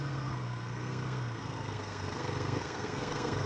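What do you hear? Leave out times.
Motor vehicles passing on a nearby road.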